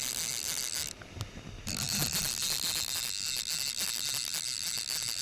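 Penn No. 77 Sea Hawk reel's bait clicker buzzing with rapid clicks as the handle is cranked to retrieve line, stopping for a moment about a second in. Surf and wind rumble underneath.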